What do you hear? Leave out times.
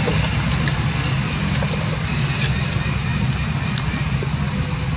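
Steady high-pitched drone of insects over a continuous low rumble.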